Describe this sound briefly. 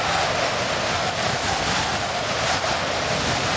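A steady rushing noise that holds level throughout, with no separate events in it.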